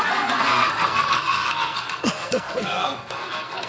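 Theatre audience laughing, many voices at once, loudest in the first two seconds and dying down towards the end.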